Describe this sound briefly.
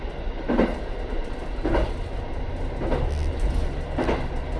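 Train wheels clacking over rail joints in a steady rhythm, heard from inside the rear cab of a moving diesel railcar.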